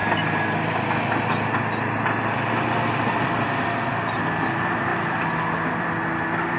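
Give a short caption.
Caterpillar D9R bulldozer's V8 diesel engine running steadily under load as the dozer pushes topsoil down a slope.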